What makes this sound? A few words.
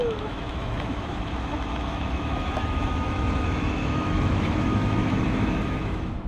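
electric bus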